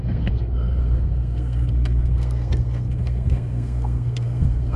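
Steady low drone of the boat's engine, with faint ticks from a baitcasting reel being cranked.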